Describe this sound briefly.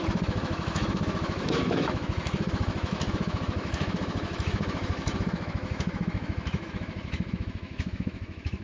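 Small gasoline engine on a portable band sawmill being pull-started.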